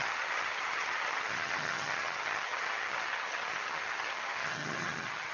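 Audience applauding, a steady wash of clapping that begins to ease off near the end.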